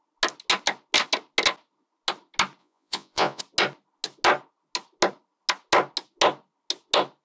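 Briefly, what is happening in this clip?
Small magnetic balls clicking as they snap onto one another: dozens of sharp single clicks, often in quick runs of two to four.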